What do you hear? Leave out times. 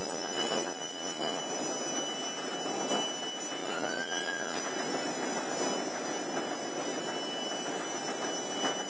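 Food pad production line machinery running: a steady, dense mechanical noise with light clatter and a thin, steady high whine.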